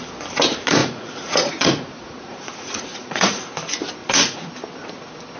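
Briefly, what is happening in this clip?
Tarot cards being handled and shuffled by hand.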